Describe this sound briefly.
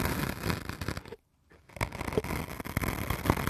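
A thin tapered stick scratching and poking into a white foam cube set against the microphone, making close, rasping scratches.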